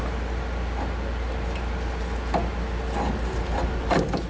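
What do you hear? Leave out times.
Scattered clicks and light knocks of a brake caliper being worked onto its bracket over new pads and a drilled rotor, as it is pushed in to snap into place.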